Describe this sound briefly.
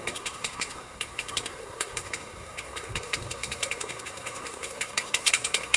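Foam spouncer pouncing paint through a stencil onto paper.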